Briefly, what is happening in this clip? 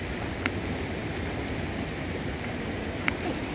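Rushing river water, a steady broad rush, with a few short sharp clicks over it.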